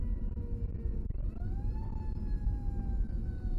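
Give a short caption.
Fire engine siren heard from inside the cab over a heavy low rumble of engine and road.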